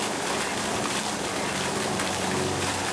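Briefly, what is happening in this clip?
Pond fountain's vertical water jet falling back onto the pond surface: a steady hiss and patter of splashing water.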